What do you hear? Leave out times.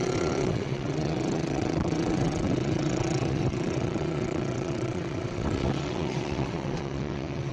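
A motorcycle's engine running while riding, under heavy wind noise on the microphone, with other street traffic around it.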